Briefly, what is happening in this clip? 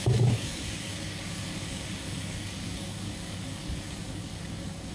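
White wine sizzling and hissing in a hot frying pan of vegetables, pearl barley and beans as it is stirred, the hiss slowly dying down as the wine boils off in steam.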